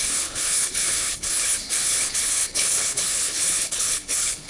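Aerosol spray can of primer hissing as it coats a plastic wheel trim, the spray broken by short pauses about twice a second as the nozzle is pressed and released.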